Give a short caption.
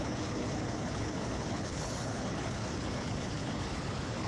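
Road traffic on a city street: a steady wash of passing-vehicle noise.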